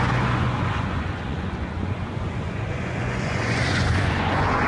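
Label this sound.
truck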